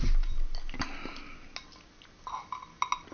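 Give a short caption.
Close-up eating sounds of instant noodles: slurping and chewing, with occasional light clinks of chopsticks against a glass bowl.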